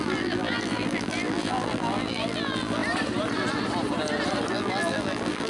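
Indistinct talking of people over a steady low rumble with an even pulse, like a nearby engine idling.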